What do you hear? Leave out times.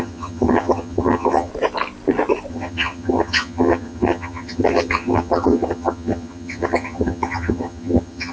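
A man chewing a mouthful of spicy instant noodles close to the microphone, with many quick wet mouth smacks and clicks.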